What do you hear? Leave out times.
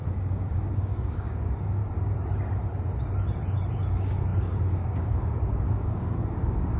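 Insects droning in a steady, high-pitched outdoor chorus over a low, steady rumble.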